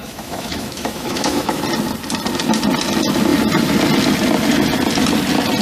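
H0e narrow-gauge model train, a small locomotive pulling passenger coaches, running along the track: a low steady hum with light, irregular clicks and rattles of the wheels on the rails, growing louder after about a second.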